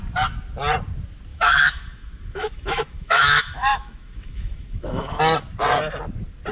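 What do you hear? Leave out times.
White Chinese geese honking: a rapid run of short calls from several birds, some overlapping.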